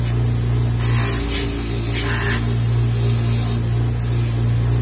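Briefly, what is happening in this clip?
Bench grinder with a wire wheel running steadily, with repeated bursts of scratchy hiss as steel bolts are pressed against the spinning wire brush to clean them.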